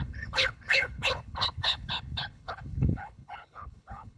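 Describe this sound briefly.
Chukar partridges calling.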